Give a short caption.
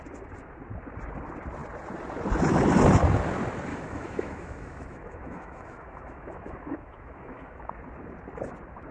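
Small sea waves washing and splashing against shoreline rocks.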